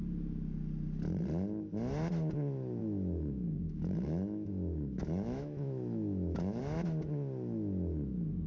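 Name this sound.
car exhaust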